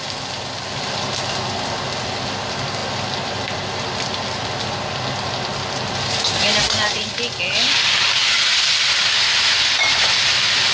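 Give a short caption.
Onion and garlic sizzling in oil in a stainless steel wok, stirred with a spatula that clicks against the metal.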